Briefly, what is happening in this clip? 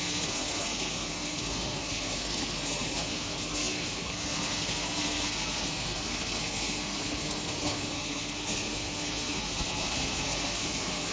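Robotic carton packing line running: a steady hiss of machinery with a faint low hum and a high steady tone through it, and scattered light clicks.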